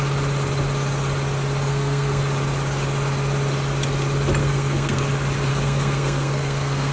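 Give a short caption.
Steady, low machine hum like a small engine running at constant speed.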